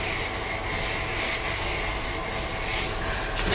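Black marker pen rubbing across brown paper as a line is drawn, a faint steady scratching.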